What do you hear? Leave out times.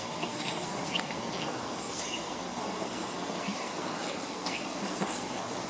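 Great spotted woodpecker pecking at a dead branch.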